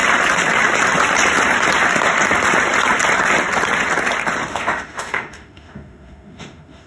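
Audience applauding: dense clapping that dies away about five seconds in, leaving a few faint knocks.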